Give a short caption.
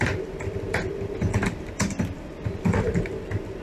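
Typing on a computer keyboard: irregular, quick key clicks with short pauses between words.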